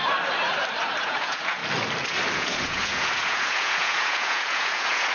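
Studio audience applauding steadily.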